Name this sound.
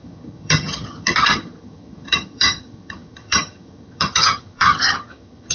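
cutlery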